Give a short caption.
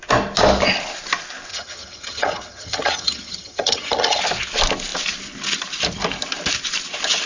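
Scattered metallic clicks, clinks and rattles of a hex-bit ratchet and a motorcycle's front brake caliper being handled as the caliper bolts are undone and the caliper is worked loose from the disc.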